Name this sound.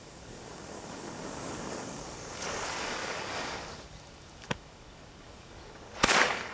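firework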